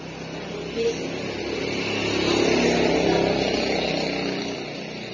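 A motor vehicle driving past, its engine and tyre noise swelling to loudest about three seconds in and then fading away.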